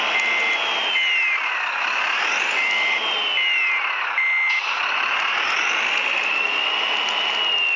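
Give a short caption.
RC model truck's reversing beeper sounding evenly spaced beeps in two runs, over a motor whine that rises and falls in pitch.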